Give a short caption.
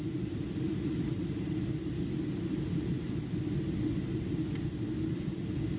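Steady cabin rumble of a Boeing 757-200 in flight, heard inside the cabin: jet engine and airflow noise, deep and unchanging, with a faint steady high tone.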